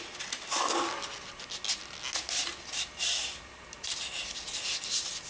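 Brown paper pattern being rubbed and slid around a metal can by hand: irregular rustling and scraping, with a few light clicks.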